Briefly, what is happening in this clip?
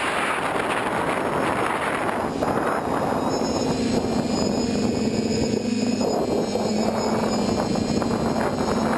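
TBS Discovery quadcopter's brushless motors and propellers running in flight, a steady hum with a high electric whine, heard from a GoPro on the airframe with wind rushing over the microphone.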